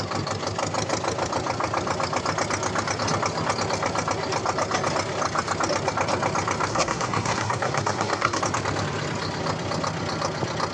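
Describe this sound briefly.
T-25 tractor's two-cylinder air-cooled diesel engine running steadily as the tractor drives along a rough track, heard close up from the driver's seat, with an even, rapid beat of its firing strokes.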